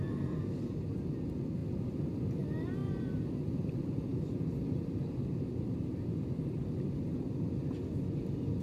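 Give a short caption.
Steady cabin noise of an Airbus A320-family jet airliner heard from a window seat: a constant deep rush of engines and airflow with a steady hum over it, during the descent to land.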